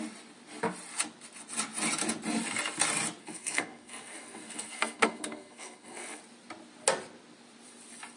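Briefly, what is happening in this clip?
Metal ash scoop box scraping ash across the firebrick floor of a wood stove's firebox in repeated rasping strokes, with a few sharp knocks of the scoop against the stove.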